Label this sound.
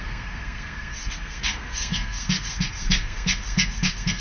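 rubbing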